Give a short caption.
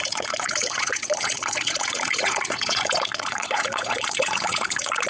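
Water trickling and splashing steadily in an aquarium with a waterfall feature.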